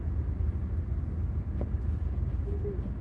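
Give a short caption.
Steady low rumble of road and engine noise heard inside the cabin of a driving Infiniti Q50 Red Sport 400.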